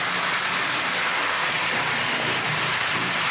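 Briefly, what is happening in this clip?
H0-scale model freight train, a Vectron electric locomotive hauling tank wagons, rolling past on the layout's track.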